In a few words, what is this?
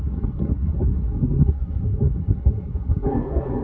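ship horn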